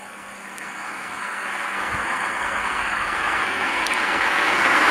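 A road vehicle's engine and tyre noise, growing steadily louder as it draws near.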